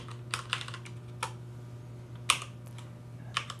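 Computer keyboard keys being pressed: a handful of separate keystrokes spread out, with one louder key press about two and a half seconds in, over a steady low hum.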